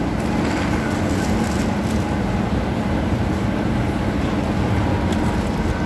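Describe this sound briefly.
Train station concourse ambience.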